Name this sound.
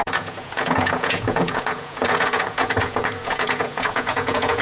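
clicking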